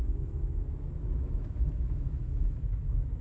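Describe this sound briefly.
Vehicle driving along a gravel road, a steady low rumble of tyres and engine with no change in pace.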